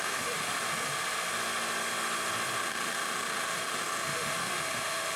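Syil X3 CNC mill's spindle running with a small engraving cutter working an aluminium bar: a steady, unchanging whine of several tones over a hiss.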